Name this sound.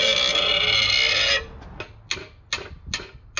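ratchet wrench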